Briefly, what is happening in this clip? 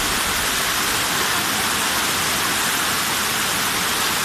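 Waterfall rushing steadily into its rock pool, a continuous even roar of falling water.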